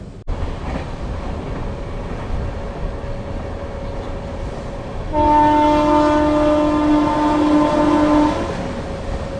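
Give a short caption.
Express passenger train running at speed, heard from inside a coach: steady rumble with wheels clattering over the rail joints.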